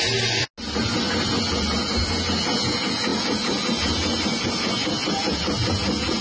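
Small electric motor of a stainless chip-slicing machine running while its blade cuts tuber pieces fed through the chutes into thin slices, a steady whirring with rapid chopping. The sound cuts out briefly about half a second in.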